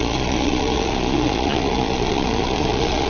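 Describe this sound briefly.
Hitachi EX120-5 hydraulic excavator's diesel engine running steadily, with a few faint clicks and knocks scattered through it.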